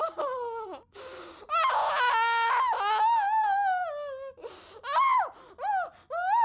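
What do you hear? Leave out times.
A person crying and wailing in high-pitched cries that rise and fall, one after another with short breaks between.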